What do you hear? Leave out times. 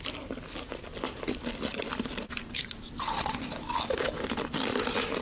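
Close-miked eating.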